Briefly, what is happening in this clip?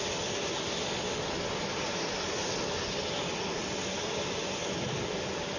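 Engines of a large military transport aircraft running steadily: a constant noise with a steady hum underneath.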